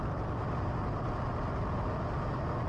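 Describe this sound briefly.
Harley-Davidson V-twin motorcycle engine running loud and steady, its pitch holding even with no revving or gear changes.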